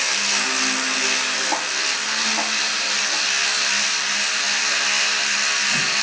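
Two bicycle turbo trainers whirring steadily as road bikes are pedalled on them: an even, loud hiss of rear tyres spinning against the trainer rollers.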